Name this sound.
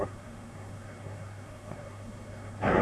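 workshop machine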